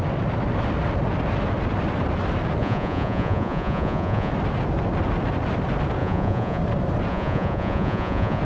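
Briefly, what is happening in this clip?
Wind rushing over an action camera's microphone on a road bicycle descending at about 50 km/h, a steady roar.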